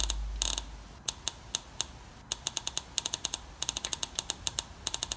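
HEI distributor being spun by hand on a battery-powered bench spark test, which gives sharp clicks: single ones at first, then irregular quick runs of several a second.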